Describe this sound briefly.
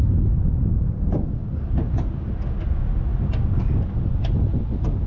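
Sharp metallic clicks and knocks, irregular and repeated, as the latches of the APU access doors on the aircraft's underside are fastened, over a steady low rumble.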